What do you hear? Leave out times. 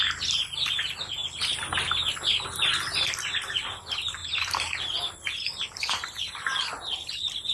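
Domestic ducks dabbling in shallow muddy water make many short splashes and bill clicks. Small birds chirp steadily behind them.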